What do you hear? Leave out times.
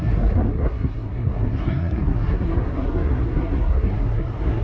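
Mountain bike riding along a trail at speed, heard from the rider's camera: wind rushing over the microphone, a steady drone from the tyres and bike, and scattered knocks and rattles over bumps.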